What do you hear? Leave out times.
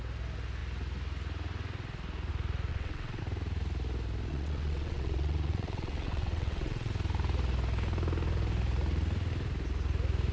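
V-22 Osprey tiltrotor hovering low in helicopter mode, its two proprotors making a deep, steady throbbing beat.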